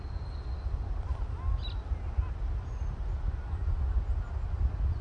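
Open-air ambience: an uneven low rumble with a few faint bird chirps and whistles over it.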